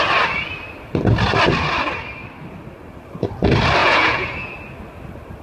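Fireworks display going off: sharp bangs about a third of a second, a second and a half, and three and a half seconds in. Each bang is followed by about a second of hissing, crackling burst, and then it dies down.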